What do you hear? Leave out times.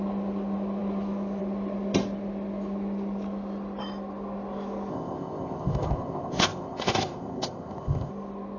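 Arc welding machine humming steadily while a brake shaft is stick-welded, with a few sharp clicks.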